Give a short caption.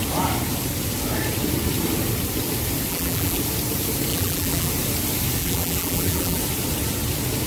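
Steady hissing of an airless paint spray gun on an extension pole, spraying primer onto a steel ship hull.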